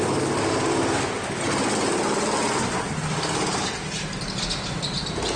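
Small petrol engines of children's go-karts running as the karts drive past, the engine note shifting in pitch.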